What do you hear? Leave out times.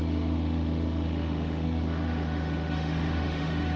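Kubota BX23S subcompact tractor's three-cylinder diesel running steadily while the tractor works its backhoe and moves around, with a faint higher whine coming and going over the engine.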